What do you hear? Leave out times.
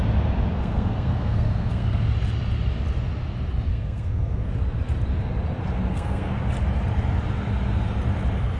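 Steady outdoor road traffic: a continuous low rumble with a hiss over it, and no single vehicle standing out.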